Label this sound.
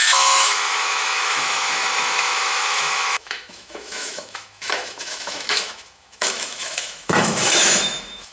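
sanding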